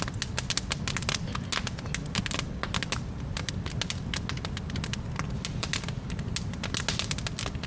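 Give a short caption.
Wood campfire crackling, with scattered sharp pops and snaps over a steady hiss of flames.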